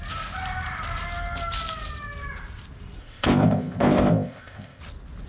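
A rooster crows once, a long call of about two seconds. About a second later come two heavy thuds, half a second apart, the loudest sounds here.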